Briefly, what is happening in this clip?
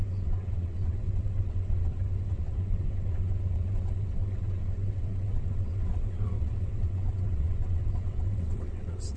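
Combine harvester running while harvesting, heard from inside the cab.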